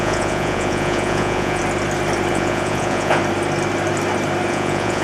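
Aquarium water moving steadily, as from a running filter or bubbling air line, with a low steady hum. A single short click about three seconds in.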